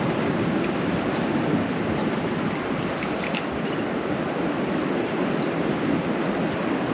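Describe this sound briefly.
Steady wash of sea and wind along a rocky shoreline, with scattered short high-pitched chirps through it.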